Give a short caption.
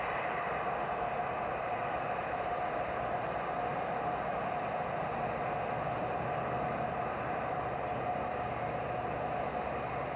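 Turbofan engines of taxiing jet airliners, an Airbus A320-family twinjet and an Airbus A380, running at idle thrust: a steady whine over a broad rumble.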